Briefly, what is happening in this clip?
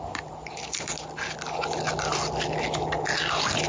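Glossy blue glitter slime squeezed out of a plastic jar and kneaded by hand, making irregular sticky clicks and crackles.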